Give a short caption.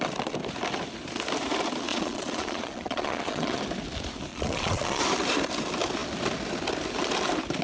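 Snowboard sliding along a hard-packed snowy trail: a continuous rough scraping hiss of the base on snow, mixed with wind rushing over the microphone.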